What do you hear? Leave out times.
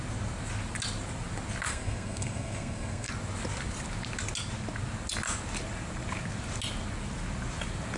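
Tabby cat eating from a plastic bowl.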